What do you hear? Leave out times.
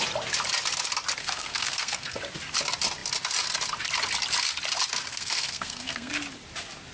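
Water splashing and sloshing in a metal basin as hands rub and rinse pieces of a skinned snake, with many small splashes throughout.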